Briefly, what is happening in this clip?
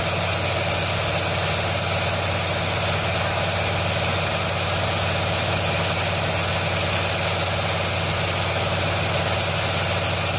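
Fan blowing air along the water surface of a capped wind-wave tank to raise waves.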